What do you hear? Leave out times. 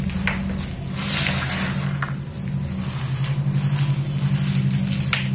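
Hands crumbling and sifting soft, dry powdery red dirt: repeated waves of soft crunching and a sandy hiss as the dirt pours through the fingers. A steady low hum sits under it and is louder than the crumbling.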